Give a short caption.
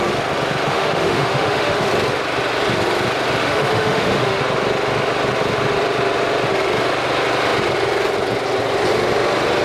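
Engine of a 1995 Dixon 3304 zero-turn riding mower running steadily as the mower drives off and comes back, on its rebuilt friction-drive transaxle.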